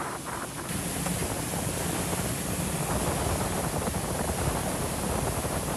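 Water rushing and spraying along the fibreglass hull of a Yamaha FR27 cruiser under way, with wind buffeting the microphone. The engine runs as a steady low hum underneath from about half a second in.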